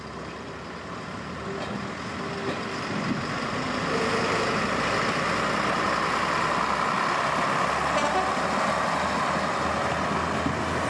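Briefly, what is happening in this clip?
A four-car British Rail Class 108 diesel multiple unit pulling away and passing close by: its underfloor diesel engines run under power, with wheel and rail noise.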